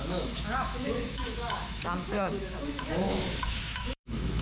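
Hanwoo beef sizzling in a hot pan on a tabletop grill as it is turned with tongs, with short bursts of voices over it. The sound cuts out completely for a moment about four seconds in.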